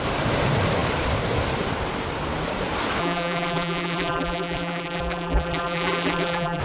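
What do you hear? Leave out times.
Sea waves surging and breaking against rocks.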